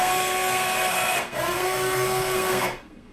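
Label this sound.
RC excavator motor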